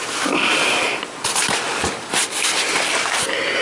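A cardboard shipping box being handled and worked open: rustling scrapes with scattered light clicks and taps, and a short hissing scrape about half a second in.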